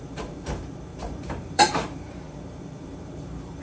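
Light clicks and taps of kitchen things being handled at a counter, about half a dozen in the first two seconds, the sharpest knock just before the two-second mark, then only a faint steady low hum.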